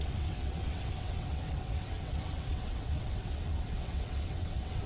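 Tour boat's engine running steadily under way, a deep pulsing rumble with a faint steady hum above it, over the rush of the wake.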